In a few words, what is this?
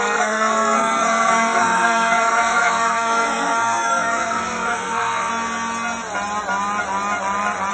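chainsaw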